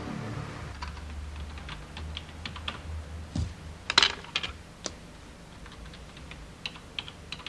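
Irregular light clicks and taps, with a louder clatter about four seconds in, over a low steady hum.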